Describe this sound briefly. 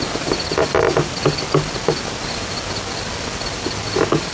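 Insects chirping in a steady, high, pulsing trill, with scattered soft knocks and rustles on top.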